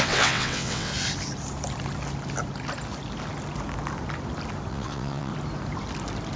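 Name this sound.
stone splash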